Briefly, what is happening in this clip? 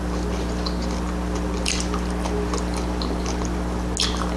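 Person chewing a mouthful of burger and french fry with the mouth closed: soft, scattered wet clicks and smacks over a steady low hum.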